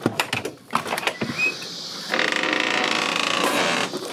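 A few knocks and clicks, then from about two seconds in a steady mechanical whir, as of a small motor running, which stops shortly before the end.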